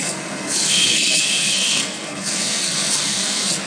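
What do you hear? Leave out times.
1998 Esatec Turbotec window patching machine running.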